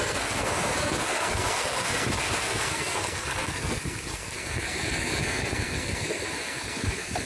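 Small waves washing in over low rocks at the water's edge, with gusty wind rumbling on the microphone. The hiss of the wash fades about halfway through.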